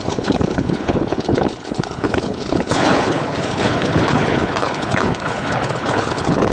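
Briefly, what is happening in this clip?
Fireworks display firing: a continuous hissing crackle broken by irregular sharp bangs.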